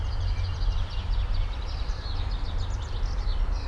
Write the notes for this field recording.
12:24 Friedhof Columbiadamm, Berlin, (remote microphone: AOM 5024HDR/ IQAudio/ RasPi Zero/ 4G modem)